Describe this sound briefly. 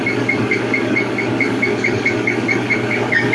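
Frigidaire 1-18 washing machine spinning: a steady motor hum and rush of the turning basket, with a high squeak chirping rapidly and evenly through it and a few faint ticks. The squeaking has come back after running quietly.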